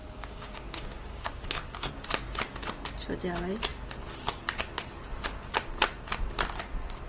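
A tarot deck being shuffled by hand: a run of quick, irregular card snaps and slaps.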